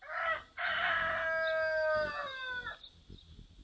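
A loud bird call: a short note, then one long held note that falls in pitch at the end.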